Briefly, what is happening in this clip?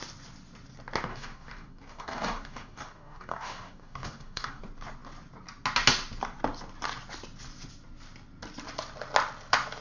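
A cardboard box being opened and unpacked by hand: crinkling and rustling packaging, with scrapes, knocks and clicks as boxes and cards are handled.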